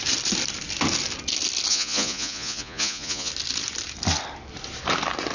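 Clear plastic wrap crinkling as a film-wrapped stereo unit is handled and turned around on a metal shelf, with a dull knock about three-quarters of the way through.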